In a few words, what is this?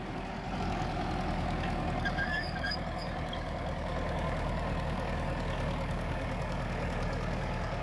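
bulldozer engine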